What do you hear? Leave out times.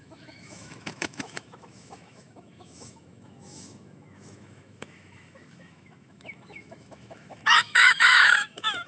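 Serama bantam roosters crowing.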